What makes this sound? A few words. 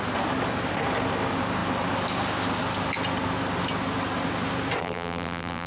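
car fridge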